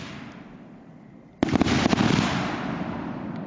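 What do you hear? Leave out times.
Consumer fireworks firing in rapid succession: dense popping and crackling from launches and crackling glitter breaks.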